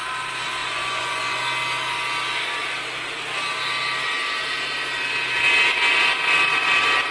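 HO scale model train running at speed over the track: a steady whir of the locomotive motors and wheels on the rails, louder for a stretch about five and a half to six and a half seconds in.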